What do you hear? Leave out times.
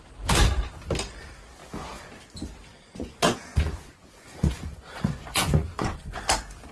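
An irregular run of knocks, thuds and clicks from a wooden door being handled and pushed open, with handling noise close to the microphone.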